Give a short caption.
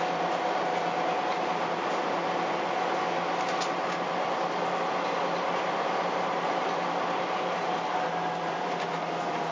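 Bus in motion heard from inside the passenger cabin: steady engine and road noise with a constant whine, and a few sharp rattles of the bodywork and fittings.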